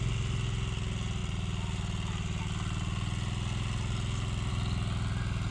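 Engine of an Ecomax 12 hp walk-behind rotary tiller running steadily at a low, even throb while its tines turn over grassy soil.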